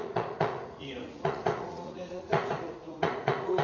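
Ceramic floor tiles being tapped down into a mortar bed with a mallet: a run of short knocks, two or three a second, with a brief pause about half a second in.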